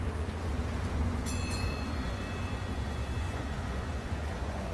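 Bus engine idling, heard from inside the cabin: a steady low rumble. A thin high whine sets in with a click about one and a half seconds in and fades out about three seconds later.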